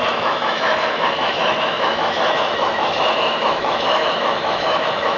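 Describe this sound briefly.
Model train of coal hopper cars rolling along the layout track: a steady running noise of wheels and motor, with a few faint clicks from the wheels.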